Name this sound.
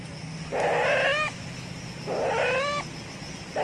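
ferret-badger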